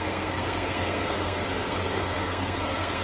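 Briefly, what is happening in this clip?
Vapor blaster running: steady hiss of a 3D-printed nozzle's compressed-air and glass-bead slurry jet blasting a metal part inside the cabinet, over a steady low machine hum.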